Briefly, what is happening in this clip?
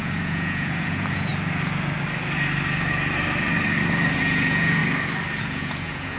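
Motor vehicle running on the road.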